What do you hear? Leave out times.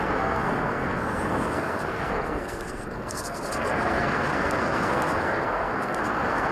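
Airflow rushing over the microphone of a camera mounted on a radio-controlled model plane in flight: a steady noise with no clear tone that swells and fades several times.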